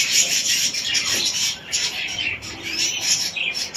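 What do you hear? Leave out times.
Caged canaries chirping and twittering together, a dense high-pitched chatter of many birds that keeps up without a break.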